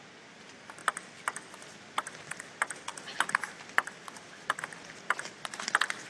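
Table tennis rally: the plastic ball clicking off the paddles and the table in a quick, irregular string of sharp ticks, starting about a second in and stopping shortly before the end.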